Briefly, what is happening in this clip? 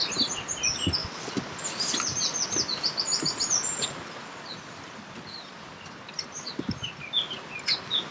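Small songbirds chirping.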